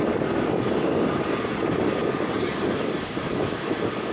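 Airbus A320neo's twin turbofan engines running steadily at taxi thrust as the airliner taxis, a continuous rushing drone.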